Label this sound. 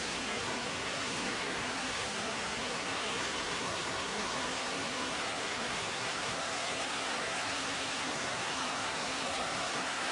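jet engine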